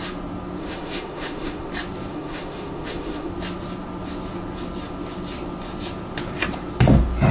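Baseball trading cards sliding against each other as they are flipped one at a time through a freshly opened stack: faint, light strokes about two or three a second over a steady low hum. Near the end comes a soft knock, then a brief voice-like sound.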